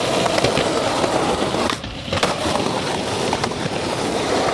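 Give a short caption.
Skateboard wheels rolling on pavement, broken by sharp clacks of the board striking the ground.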